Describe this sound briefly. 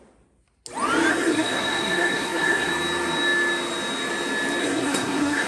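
A click.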